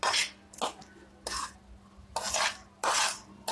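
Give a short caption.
A spoon scraping and knocking against a plate while stirring dry flour, salt and carom seeds together: a run of short, irregular scrapes and clicks, a few of them longer strokes.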